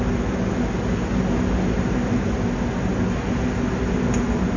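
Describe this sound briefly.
Steady hum and air rush of a powder coating booth running while a hand-held electrostatic powder gun sprays, with a handful of faint sharp clicks.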